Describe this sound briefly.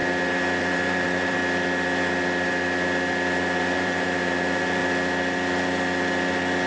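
Rans Coyote ultralight's engine and propeller running steadily in level cruise, heard from inside the cockpit as an even, unchanging drone.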